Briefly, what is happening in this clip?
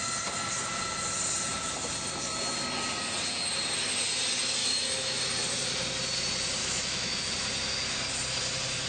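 A High Speed Train (Class 43 diesel power cars with Mark 3 coaches) running past at speed: a loud, steady rush of wheel and air noise with a high whine from the power car.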